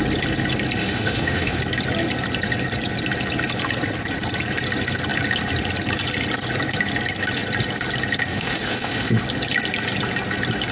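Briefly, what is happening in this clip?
Aquarium water trickling and bubbling steadily, with many small bubble pops.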